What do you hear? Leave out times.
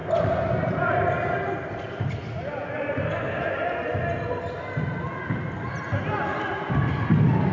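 A basketball bouncing on a gym court during play, with repeated dribbles, over players and spectators calling and shouting in the hall.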